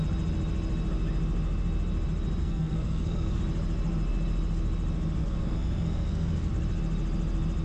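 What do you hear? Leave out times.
Helicopter in flight, heard from on board: a steady, loud drone of turbine and rotor noise with a low, regular throb from the blades.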